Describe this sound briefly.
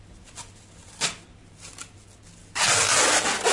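Plastic cling film being pulled off its roll and stretched over a glass bowl.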